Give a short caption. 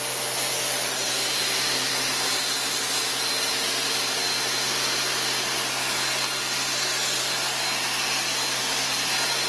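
Panasonic MC-CG885 canister vacuum cleaner running steadily, its floor nozzle pushed over carpet. The motor holds an even whir with a faint constant high whine.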